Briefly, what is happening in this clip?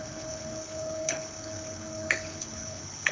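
Shvet bhallatak (marking nut) fruits dropped one at a time into a glass of water.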